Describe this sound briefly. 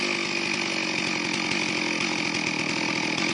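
Stihl MS 660 Magnum chainsaw's two-stroke engine running on a test.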